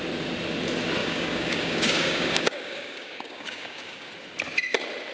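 A steady rumbling hum that cuts off suddenly about two and a half seconds in, followed by the quieter sounds of a tennis rally on an indoor hard court: sharp racket-on-ball strikes and brief shoe squeaks.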